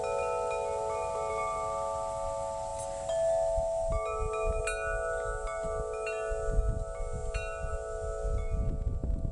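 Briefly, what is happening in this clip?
Wind chime ringing with several long, overlapping tones.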